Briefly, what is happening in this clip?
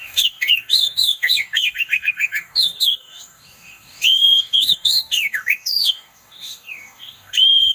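Oriental magpie-robin singing.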